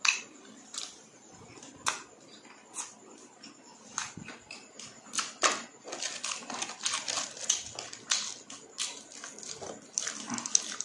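Close-miked chewing of crispy chicharon bulaklak (deep-fried pork mesentery) with rice: scattered sharp crunches at first, then denser crackly chewing from about halfway.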